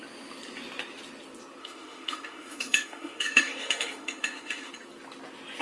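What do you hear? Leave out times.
A metal fork clicking and scraping lightly against a ceramic plate as noodles are twirled, a few scattered clicks.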